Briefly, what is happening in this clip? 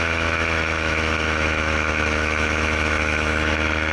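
Renegade paramotor's engine and propeller running steadily in flight, heard close up from the pilot's harness.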